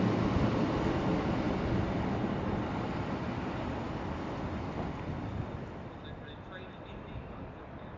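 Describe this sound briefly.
Class 156 diesel multiple unit passing close along the platform.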